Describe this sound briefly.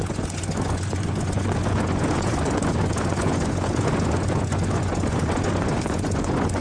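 P-51D Mustang's Packard Merlin V-12 engine running at idle, heard from the cockpit with wind on the microphone.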